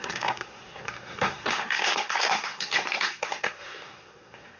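Clear plastic blister packaging crinkling and crackling as a hand handles it: a dense run of crackles for about three and a half seconds, then dying away.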